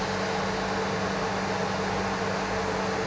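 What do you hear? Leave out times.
Two electric locomotives standing with their cooling blowers and transformers running: a steady hum with a low drone.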